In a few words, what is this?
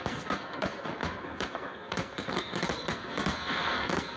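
fireworks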